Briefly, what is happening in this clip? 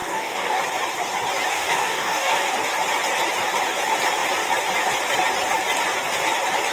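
Steady hiss of room noise, even and unchanging, with no distinct sounds in it.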